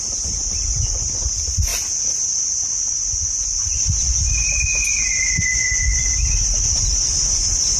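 Steady high-pitched drone of insects calling in the forest, with low rumbling underneath and a few light knocks near the end.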